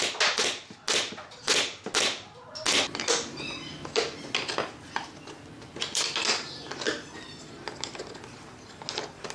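Brad nailer firing a quick series of sharp shots into pallet-wood strips, about eight in all, stopping about two and a half seconds in. After that, softer scattered knocks and clatter of wood strips being set down on plywood.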